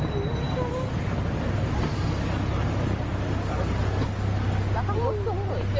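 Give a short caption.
City street traffic noise: a steady low rumble of vehicles, with faint voices of people nearby.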